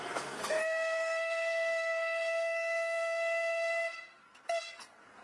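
Narrow-gauge steam locomotive's whistle: one long steady blast of about three seconds, then a short toot. It is the warning whistle for an approaching level crossing, given at a 'W' whistle board.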